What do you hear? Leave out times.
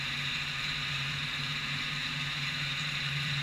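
CNC milling machine running a toolpath on a metal part: a steady spindle whine over a low machine hum, unchanging throughout.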